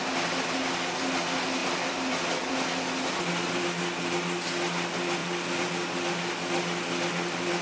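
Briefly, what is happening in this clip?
Motor-driven noodle dough sheeting machine running steadily, its rollers pressing the dough sheet and winding it onto a wooden rod.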